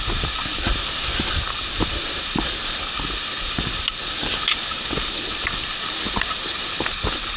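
Footsteps of a hiker walking a wet, leaf-covered forest trail, soft thumps about twice a second. Several sharp clicks and snaps come in the second half, over a steady high hiss.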